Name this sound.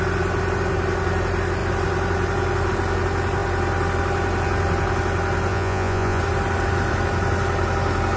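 engine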